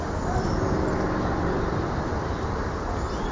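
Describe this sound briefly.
Wind through coconut palms, with birds chirping over and over in short high notes and now and then a whistled call sliding downward.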